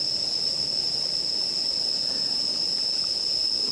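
Night insects, crickets or similar, calling in a steady chorus: one unbroken high-pitched trill.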